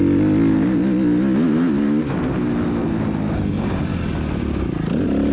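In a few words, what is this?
dirt bike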